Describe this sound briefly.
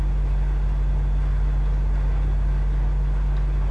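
A steady low hum, even in level, with nothing rising above it.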